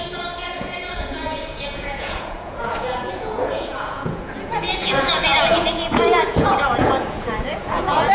Imperor Secretary Gradens, Suzhou, general ambients and tour guides with megaphones